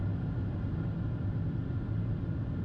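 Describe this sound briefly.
Steady cabin roar of a Boeing 767-400ER climbing after takeoff, heard from a window seat by the wing: its GE CF6-80C2 turbofans at climb power plus rushing airflow, with a low hum underneath.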